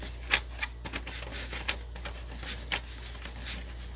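Small plastic accessories being worked out of a plastic packaging tray by hand: light rustling with a few sharp, irregular clicks.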